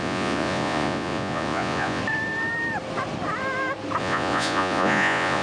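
Steady rush of water, with a few short high-pitched calls about two to four seconds in.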